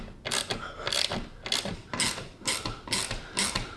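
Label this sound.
ratchet wrench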